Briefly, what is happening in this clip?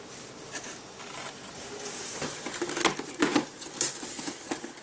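Hands handling a motherboard on its cardboard box.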